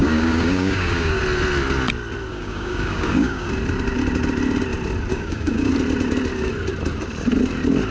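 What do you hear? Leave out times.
Onboard sound of a KTM EXC two-stroke enduro motorcycle being ridden, the engine rising and falling in pitch over and over as the throttle opens and closes and the gears change.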